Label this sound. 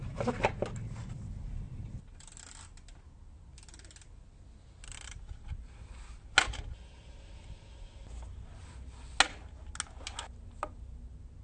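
hand tools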